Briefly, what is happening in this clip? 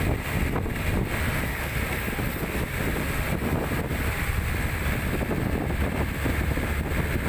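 Truck driving along a road, heard from its open cargo bed: steady engine and road noise with wind buffeting the microphone.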